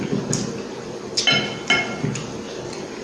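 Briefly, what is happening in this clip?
Fingers mixing and scooping biryani rice on a glass plate, with a series of soft clicks and taps against the glass.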